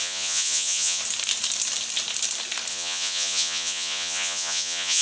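Flour-coated macaroni deep-frying in hot oil in a kadhai: a steady sizzle full of fine crackles. The pieces are still pale, not yet golden brown.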